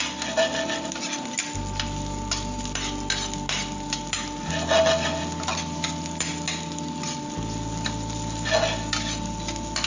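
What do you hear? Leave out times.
Garlic, onion and lemongrass sizzling in hot oil in a stainless steel frying pan, with a metal spatula repeatedly scraping and tapping the pan as they are stirred. A steady low hum runs underneath.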